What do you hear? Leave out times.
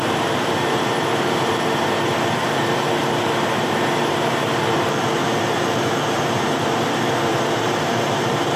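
Combine harvester running steadily with a constant hum, its hydraulics folding the Geringhoff Harvest Star grain table.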